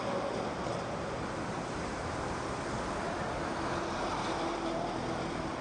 Av. Rio Branco, RJ. - Av. Rio Branco
Av. Rio Branco, height Teatro Municipal. -- Av. Rio Branco, altura do Teatro Municipal.